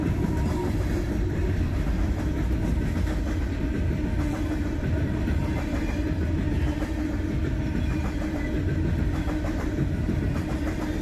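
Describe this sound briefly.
Freight train's steel coal cars rolling past, wheels clicking steadily over the rail joints over a constant rumble, with a steady tone held throughout.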